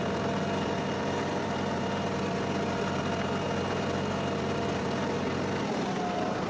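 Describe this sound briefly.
Ford 5610S tractor's diesel engine running under load while pulling a box blade through gravel, its speed shifting up and down a few times.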